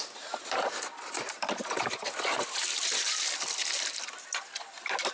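Unboxing rustle: a cardboard box being opened, then the plastic bag and foam sheet around the unit rustling and crinkling, with scattered light taps and knocks.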